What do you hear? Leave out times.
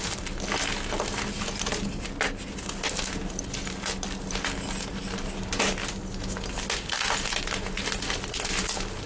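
Blocks of yellow-dyed gym chalk (magnesium carbonate) crushed and crumbled in the hands.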